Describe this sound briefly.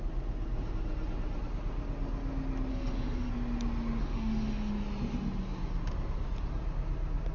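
Snyder ST600-C three-wheeled car's engine idling steadily.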